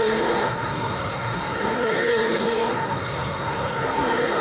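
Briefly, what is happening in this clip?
Table-mounted router spinning a roundover bit while a wooden ring is fed past it, the level rising a little with each pass.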